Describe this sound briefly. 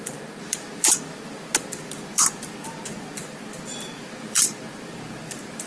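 Typing on a computer keyboard.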